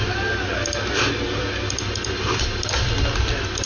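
Several faint, scattered computer clicks over a low steady hum.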